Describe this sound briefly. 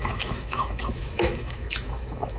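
Mouth sounds of a man chewing a breaded chicken strip.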